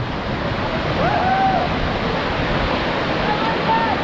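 Waterfall pouring into a pool: a steady rush of falling water. A faint voice calls briefly about a second in and again near the end.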